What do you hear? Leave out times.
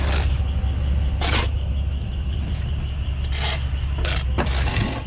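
Steel brick trowel working mortar and bricks as a course is laid: irregular sharp clicks and scrapes of steel on brick and mortar as mortar is cut off and bricks are tapped down. A steady low rumble runs underneath.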